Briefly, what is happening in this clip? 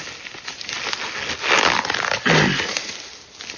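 Packaging crinkling and rustling as it is handled, in several irregular bursts.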